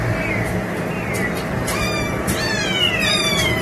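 Kittens mewing faintly: several short, high-pitched cries, each falling in pitch, scattered through a few seconds.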